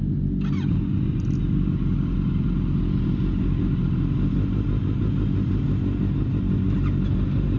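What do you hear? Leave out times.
Sport motorcycle engines idling steadily.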